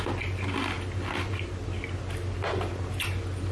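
A person's mouth making scattered soft clicks and smacks close to the microphone, over a low steady hum.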